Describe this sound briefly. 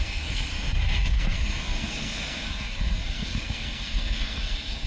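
Wind buffeting the microphone with a gusty low rumble, over road traffic hissing past on a wet street.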